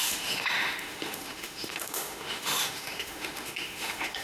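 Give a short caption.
Close-up eating sounds of a person chewing braised cow hoof and rice, with many short clicks of wooden chopsticks against a porcelain bowl.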